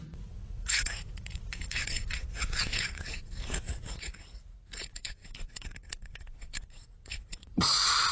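A thin metal tool being worked in a door lock to pick it: many small, rapid metallic clicks and scrapes. A short, louder rustling noise comes near the end.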